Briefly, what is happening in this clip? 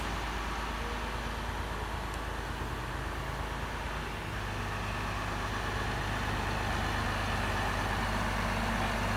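Leyland O.680 Power Plus six-cylinder diesel engine idling steadily, heard from outside the bus.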